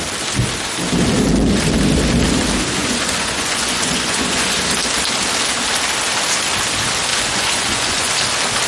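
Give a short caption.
Steady rain falling, with thunder rumbling.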